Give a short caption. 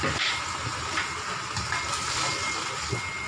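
Tomatoes, green chillies and onions cooking in oil and a little water in a nonstick wok, with a steady soft sizzle.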